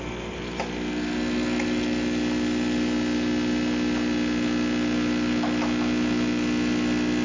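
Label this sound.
espresso machine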